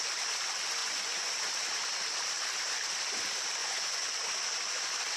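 A small waterfall of spring water running down a wet rock face: a steady rush of water.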